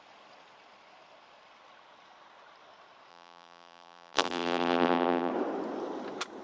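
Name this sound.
rifle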